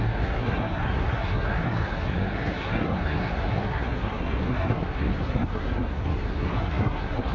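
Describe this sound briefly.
Wind buffeting a camera microphone on a road bike riding fast into strong wind: a steady, heavy rush with a deep rumble.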